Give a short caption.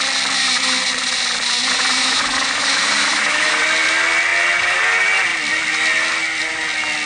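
Suzuki GSX-R inline-four engine pulling at a steady pitch, with heavy wind noise over the bike-mounted microphone.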